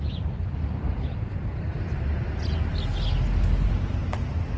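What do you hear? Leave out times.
Small birds chirping in short, repeated notes over a steady low rumble.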